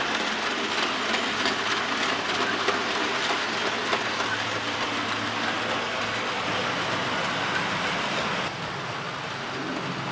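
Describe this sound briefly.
Lima model diesel locomotive running on its track: a steady whirring from the electric motor and wheels.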